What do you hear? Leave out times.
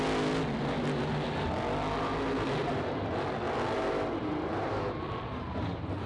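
Max-D and Megalodon monster trucks' supercharged V8 engines racing, revving up and down over and over, loud throughout.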